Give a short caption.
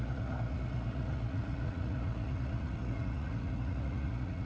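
Engine of a side-by-side utility vehicle running at a steady cruising speed while it drives over grass, a constant low drone with no change in pitch.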